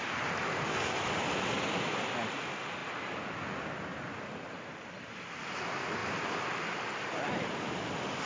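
Sea surf washing onto a pebble beach, with wind buffeting the microphone. The wash swells twice, about half a second in and again around five and a half seconds in.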